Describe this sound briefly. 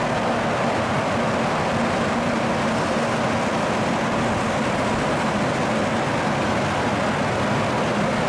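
Rollover car wash's drying blowers running steadily: a loud, even rush of air with a faint steady tone in it.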